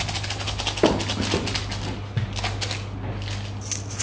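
A Rottweiler puppy moving about on a wooden plank floor, making a quick, irregular run of ticks and scuffs from its claws and paws, over a steady low hum.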